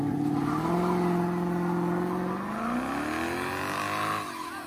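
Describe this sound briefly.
Lincoln sedan doing a burnout.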